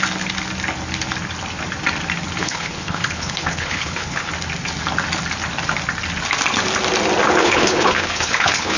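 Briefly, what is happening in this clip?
Chicken 65 pieces in a flour-and-masala batter deep-frying in hot oil: a steady crackling sizzle with many small pops.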